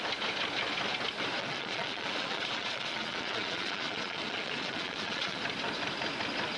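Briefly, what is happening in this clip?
Grain binder cutting rice: a steady mechanical clatter and rattle from the reel, cutter bar and moving parts.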